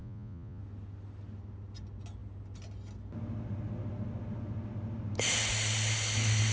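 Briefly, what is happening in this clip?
Handheld fiber laser welder welding brass sheet.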